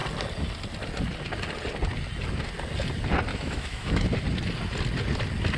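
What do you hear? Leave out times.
Mountain bike rolling fast down a dirt singletrack: wind buffeting the microphone over the rumble of the tyres, with frequent clicks, knocks and rattles from the bike, which is creaky.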